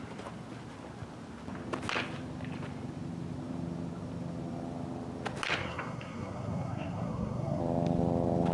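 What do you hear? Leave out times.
Baseball bat hitting pitched balls in batting practice.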